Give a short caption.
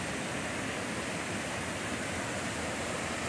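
Cascading water rushing and splashing over rocks and concrete steps, a constant, unchanging rush.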